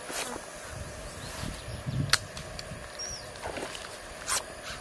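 Steady outdoor background with three sharp clicks spread a couple of seconds apart and a short high bird chirp about three seconds in.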